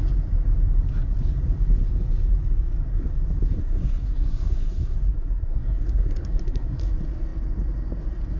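A car driving, heard as a steady low rumble of engine and road noise.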